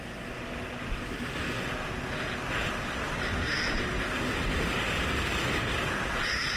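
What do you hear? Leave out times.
A jet ski running on open water.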